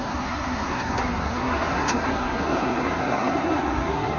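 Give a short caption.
A vehicle driving, with steady engine and road noise whose engine pitch shifts a few times.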